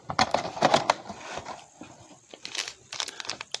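Foil packs of Panini Mosaic basketball cards crinkling as they are handled and taken out of the box, with a run of quick crackles in the first second and sparser, quieter rustling after.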